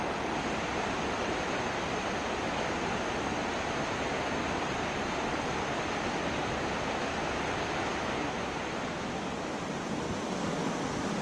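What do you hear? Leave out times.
Mountain trout stream rushing over rocks and riffles: a steady, even roar of moving water.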